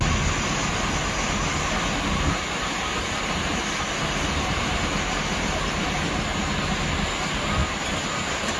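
A fire appliance's engine and pump running with a steady, even roar. There is a brief break about a third of half a second in.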